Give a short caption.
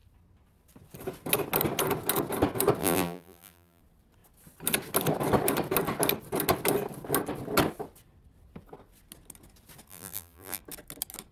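Hand ratchet pipe threader being worked on a steel pipe held in a pipe vise.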